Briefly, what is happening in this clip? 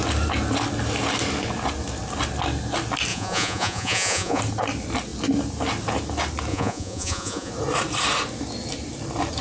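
Close-up sounds of a man chewing mouthfuls of roti and egg curry.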